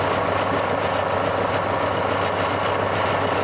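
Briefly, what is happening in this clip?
John Deere 6125 tractor's diesel engine idling steadily, close by, with an even drone throughout.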